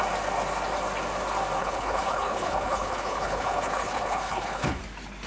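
LG F4J5TN7S direct-drive front-loading washing machine running early in a quick wash, a steady rushing noise. A sharp click comes about four and a half seconds in, after which the sound drops away.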